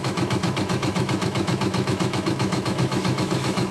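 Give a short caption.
CNY E960 portable embroidery machine stitching a design, its needle running in a fast, even rhythm.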